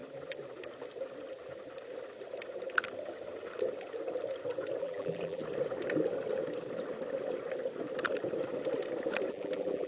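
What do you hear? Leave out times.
Underwater sound on a scuba dive: a steady, muffled water rush that swells and fades slowly.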